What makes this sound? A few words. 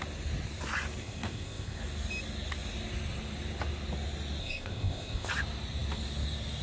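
paint gauge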